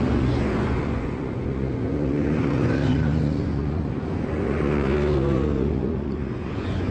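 Motor vehicles passing on the road, their engine sound swelling twice as they go by, with a falling pitch on the second pass.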